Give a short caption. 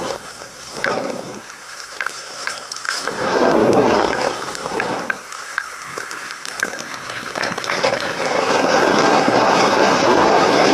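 Skis sliding over snow on a downhill run, with wind on the camera microphone.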